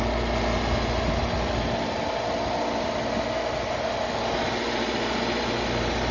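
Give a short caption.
A 1989 Mazda 323's four-cylinder engine idling steadily on its first run with a freshly fitted timing belt, the timing covers still off.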